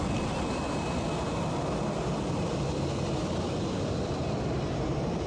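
Jet airliner engines running on the airport apron: a loud, steady rush of engine noise with a faint high whine, cutting in abruptly just after the start.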